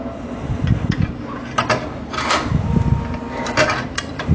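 Sheet-metal heat shield panels of a Kaleido coffee roaster being handled and fitted onto the roaster body: scattered metallic clicks, knocks and light rattles as the panels meet the frame.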